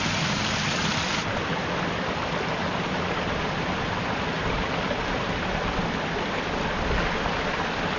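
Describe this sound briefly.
A stream's water rushing steadily.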